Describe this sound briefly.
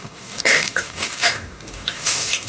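Plastic wrapping crinkling and tearing in several short bursts as a small gift is unwrapped by hand.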